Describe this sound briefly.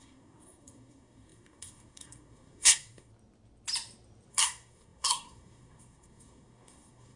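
Rubber squeak toy fish squeaking as a Pembroke Welsh Corgi bites down on it.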